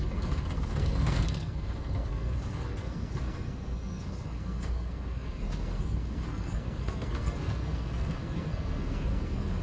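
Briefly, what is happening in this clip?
Toyota Coaster Euro 6 minibus on the move, heard on board: a steady low engine and road rumble, with a few brief louder rattling, hissing swells.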